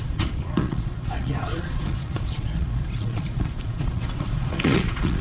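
A single sharp slap, a hand striking the grappling mat, about four and a half seconds in and much louder than anything else, with a small click about half a second in, over a low steady hum.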